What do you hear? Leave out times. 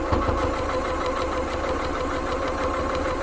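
Electric sewing machine running at a steady speed, stitching one long straight seam through layered patchwork fabric: an even motor hum that holds its pitch without pausing.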